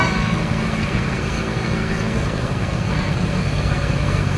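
Pickup truck engine running at low speed as the truck crawls closer, a steady low rumble. A short pitched sound at the very start.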